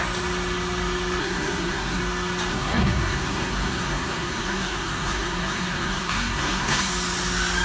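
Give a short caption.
Vector Revolution 180 CNC contour edgebander running with a steady low hum.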